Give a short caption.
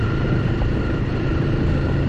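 Honda CRF300L Rally's single-cylinder engine running steadily at low road speed, heard from the rider's seat, with tyre noise on a dirt road.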